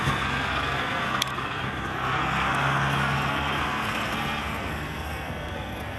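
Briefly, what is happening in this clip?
Cars and a pickup truck driving along a snow-covered road.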